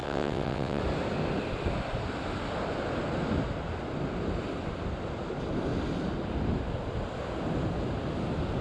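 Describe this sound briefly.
Rough surf breaking and washing over a rock ledge, a steady rush of churning white water, with wind buffeting the microphone.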